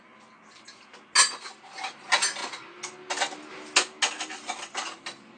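Pots, a lid and kitchen utensils clattering: a string of sharp clinks and knocks, the loudest about a second in, followed by several more spread over the next few seconds.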